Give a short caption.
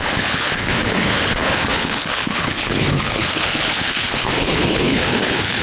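Consumer fireworks cakes firing in quick succession: a dense, continuous crackle of launches and bursts.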